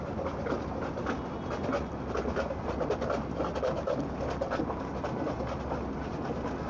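Rain pattering on umbrellas: a soft hiss with many small scattered ticks of drops, thickest and loudest in the middle, over a low steady city hum.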